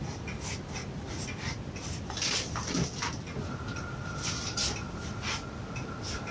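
Palms rolling soft curd-cheese dough into logs on a floured wooden cutting board: faint brushing and rubbing, with a couple of light knocks about two and a half seconds in.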